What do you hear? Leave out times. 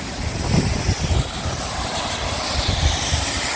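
Wind buffeting the microphone in irregular low gusts over a steady hiss of rain, with cars driving past on the wet road, their tyres hissing through the water.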